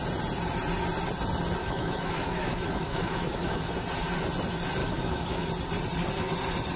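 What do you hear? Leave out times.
Turboprop engine of a single-engine firefighting air tanker running steadily at ground idle during hot refuelling, a constant hum with a high steady turbine whine.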